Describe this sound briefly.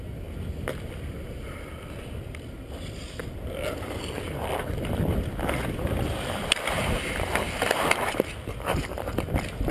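Ice hockey skates gliding and scraping on rink ice, with a steady rumble of wind over the helmet-mounted camera's microphone as the wearer skates.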